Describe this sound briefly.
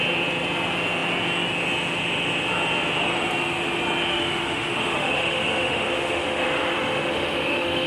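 Solder wire extrusion machine running with a steady hum made of several held tones.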